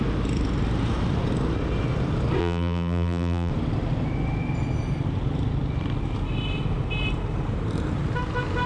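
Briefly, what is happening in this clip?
Busy street traffic of auto-rickshaws and motorcycles, with a steady mix of engine and road noise.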